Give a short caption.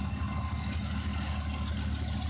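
Union Pacific diesel locomotives' engines running under load as the train pulls slowly away, a steady low drone, with a few brief sharp clicks from the rolling train.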